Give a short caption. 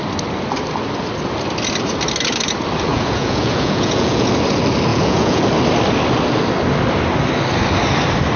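Wind rushing and buffeting over a microphone fitted with a furry 'dead cat' windshield while cycling.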